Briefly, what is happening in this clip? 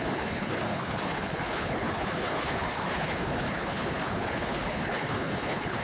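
Steady rushing of white water from the Eisbach standing river wave, the fast-flowing river breaking into churning foam.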